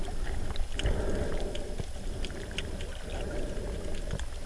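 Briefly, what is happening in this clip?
Underwater sound heard through a GoPro's waterproof housing.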